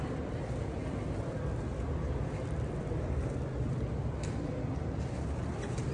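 Steady low rumble of shopping-mall background noise, with no clear voices.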